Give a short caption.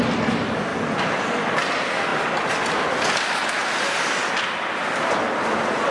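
Ice hockey game noise in a rink: a loud, continuous scraping hiss with scattered sharp knocks and slams, like sticks and puck hitting the boards.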